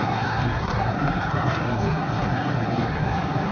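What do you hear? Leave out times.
Several racehorses galloping on turf, their hoofbeats a fast continuous drumming, with crowd voices shouting and cheering over them.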